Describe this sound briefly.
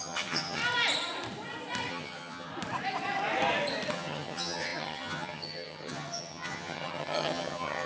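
A basketball being dribbled on a hardwood gym floor during a game, with sharp knocks throughout, short high squeaks, and spectators talking and calling out.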